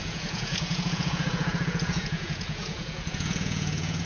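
Royal Enfield Bullet's single-cylinder engine running at a standstill, its steady low pulse getting louder for about a second, a second or so in, then settling back.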